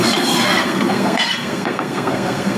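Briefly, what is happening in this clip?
Steady low rumble of a busy restaurant kitchen.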